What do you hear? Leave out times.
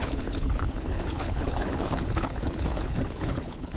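Mountain bike descending a forest dirt trail: wind buffeting the helmet camera's microphone over tyre roar and rattling knocks from the bike over roots and stones.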